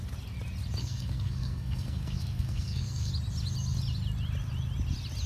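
Hoofbeats of a Kentucky Mountain Saddle Horse moving at its smooth four-beat gait across grass, over a steady low rumble.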